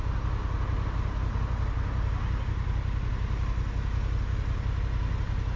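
2024 Honda CB750A Hornet's parallel-twin engine idling steadily at a standstill, with city traffic running around it.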